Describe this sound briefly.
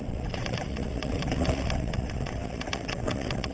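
Mountain bike ridden fast down a dirt forest trail: wind rushing on the microphone, tyre rumble, and a constant clatter of chain and frame over roots and bumps.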